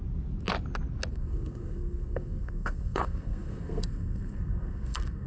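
Several short, sharp clicks and taps from handling fishing tackle, a baitcasting reel and a jighead lure, over a steady low rumble.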